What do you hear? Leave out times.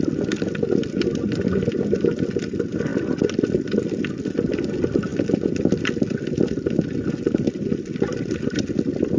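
Underwater sound picked up by a submerged camera over a coral reef: a muffled, steady water rush with many faint crackles throughout.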